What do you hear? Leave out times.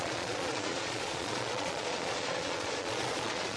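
A field of dirt late model race cars running at speed on a dirt oval, their V8 engines blending into one loud, steady wall of engine noise. Engine notes rise and fall faintly within it as cars pass.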